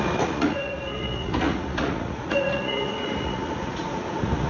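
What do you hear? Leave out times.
A Japanese train's passenger doors opening and closing over a steady hum, with sharp clicks and two stretches of held tones.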